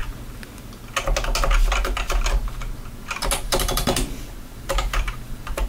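Typing on a computer keyboard: quick runs of keystrokes starting about half a second in, broken by short pauses.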